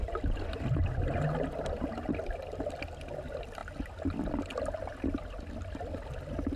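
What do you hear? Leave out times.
Underwater water noise picked up by a camera while snorkeling: a steady, muffled low rumble of moving water.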